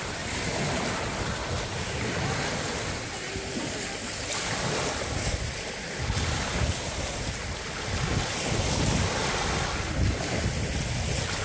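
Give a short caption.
Small sea waves breaking and washing up a sandy beach in a steady rush.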